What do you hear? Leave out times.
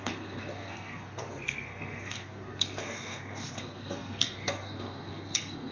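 Eating by hand from a steel plate: fingers mixing rice and dal make soft wet squishing with scattered sharp clicks against the metal, along with chewing.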